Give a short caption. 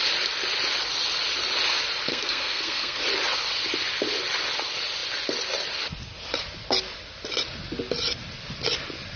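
Pig's tongue and pineapple chunks sizzling as they fry in a steel wok.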